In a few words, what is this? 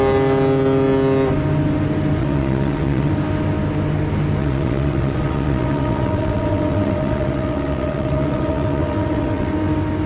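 ship horn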